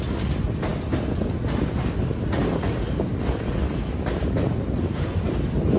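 NYC Subway D train running along elevated track: a steady low rumble with occasional sharp clicks from the wheels passing over rail joints.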